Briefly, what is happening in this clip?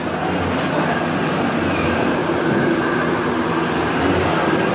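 Steady workshop machinery noise.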